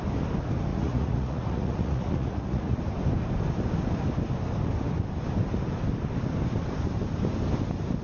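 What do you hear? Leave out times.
Steady wind buffeting the microphone of a camera on a moving car, mixed with the low rumble of road and tyre noise at freeway speed.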